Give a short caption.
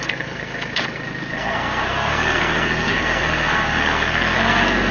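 Kubota compact tractor's diesel engine running steadily while pulling a row cultivator through soil.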